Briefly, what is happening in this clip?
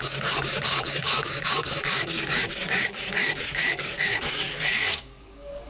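Sanding strip pulled back and forth around a wooden screwdriver handle clamped in a vise, shoeshine fashion, making a rhythmic rasping rub in quick, even strokes.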